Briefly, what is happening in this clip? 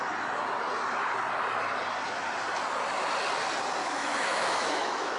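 Steady rush of road traffic, an even noise with no single vehicle standing out.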